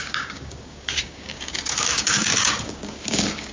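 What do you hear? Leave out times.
Snap-off utility knife blade shaving and scraping a dry bar of pink soap: runs of quick, crunchy scraping strokes as flakes come off, with a few short pauses between runs.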